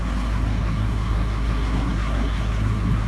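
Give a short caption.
Fishing boat's engine running steadily.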